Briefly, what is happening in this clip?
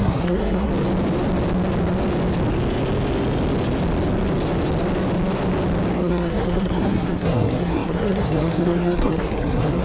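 Small RC quadcopter's electric motors and propellers buzzing loudly in flight, heard close up from on board.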